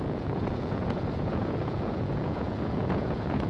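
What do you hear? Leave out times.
Heavy wind buffeting the microphone of a motorcycle riding at highway speed.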